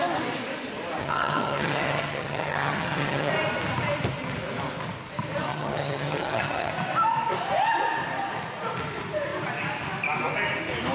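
Balls bouncing and thudding on a sports-hall floor now and then, among the overlapping chatter of a group of people, with the echo of a large hall.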